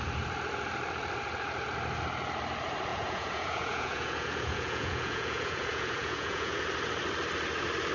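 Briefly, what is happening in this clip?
Ford tractor engine running steadily as it pulls a plough, growing gradually louder as it comes closer.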